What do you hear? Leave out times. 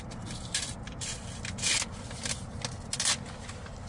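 Paper label being peeled and torn off a cardboard tube of refrigerated cinnamon roll dough, in a series of short papery rips.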